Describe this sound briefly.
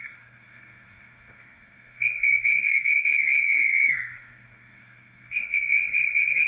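Common iora (cipoh) singing: phrases of rapid trilled whistles held on one pitch, most ending in a quick downward slide, with a few sharp rising and falling sweeps in between.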